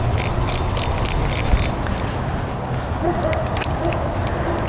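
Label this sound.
fishing reel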